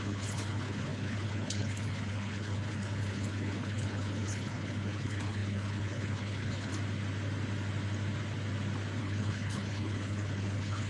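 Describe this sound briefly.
Wooden spoon and fork clicking and tapping against a glass plate of soupy food, with wet, squishy eating sounds, many small clicks throughout, over a steady low hum and hiss that is the loudest thing.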